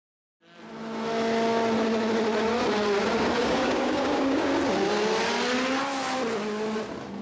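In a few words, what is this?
race car engine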